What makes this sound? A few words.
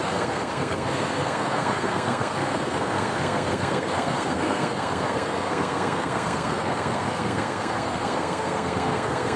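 motorcycle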